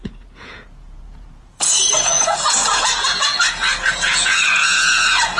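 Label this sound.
laughter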